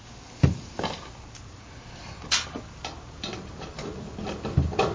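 Scattered clicks and knocks of handling as a new four-prong dryer power cord is brought to the dryer's rear terminal block, over a steady background hiss. The sharpest knock comes about half a second in, with a quick cluster of small clicks near the end.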